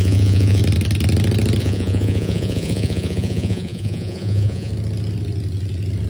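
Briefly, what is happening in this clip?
Harley-Davidson Sportster Iron 883's air-cooled V-twin running steadily through freshly wrapped straight pipes.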